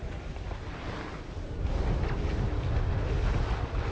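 Wind buffeting the camera microphone while skiing downhill, with skis hissing and scraping over packed snow. It grows louder about two seconds in.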